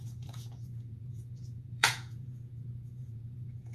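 A plastic lotion bottle being handled: faint small clicks and rustles, then a single sharp click about halfway through.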